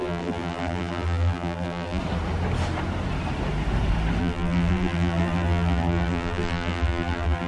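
Low, steady rumble of a train drawing near, growing louder about three and a half seconds in.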